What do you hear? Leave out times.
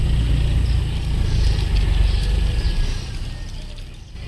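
Rural outdoor ambience.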